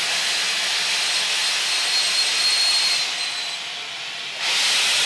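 BR Standard Class 5 steam locomotive No. 73156 letting off steam in a loud, steady hiss. The hiss eases a little past halfway and surges back just before the end.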